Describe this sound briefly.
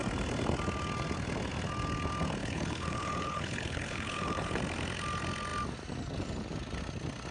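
JCB 1550B backhoe loader's diesel engine running while the machine manoeuvres.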